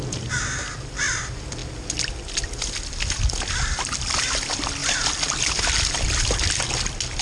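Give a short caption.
Rubber rain boots splashing and stepping through puddles on wet pavement, with many sharp ticks of water drops on the camera housing. Short harsh calls come several times, often in pairs.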